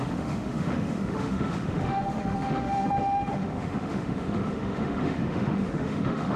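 Heritage railway train running on the rails, with steady wheel rumble and rail clatter. About one and a half seconds in, a single high steady tone sounds for nearly two seconds.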